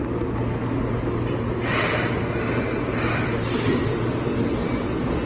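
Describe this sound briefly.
Keihan 6000-series electric commuter train pulling into the platform and braking to a stop: a steady low hum over a rumble that fades as it slows.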